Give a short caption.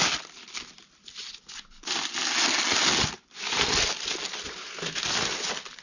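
Tissue-paper wrapping crinkling and rustling as it is pulled off rolled paper prints by hand, in several long bursts with short pauses between.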